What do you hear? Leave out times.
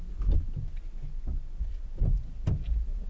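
Low wind rumble on a parked car, with four dull thumps.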